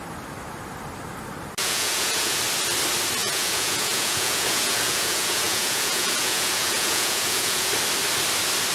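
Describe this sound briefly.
Steady, even rush of a tall waterfall's falling water.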